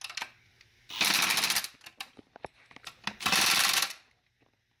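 Ratchet wrench clicking in two quick runs of rapid clicks, each under a second, as the bolts of a new oil cooler are run down and tightened.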